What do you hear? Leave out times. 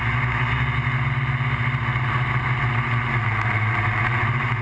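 Electric motors and propellers of a MikroKopter QuadroKopter XL quadcopter, heard from the camera mounted on it.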